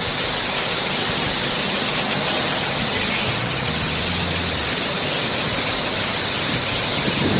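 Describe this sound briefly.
WashTec automatic rollover car wash running: a steady hiss of water spraying over a car as the rotating brushes wash it.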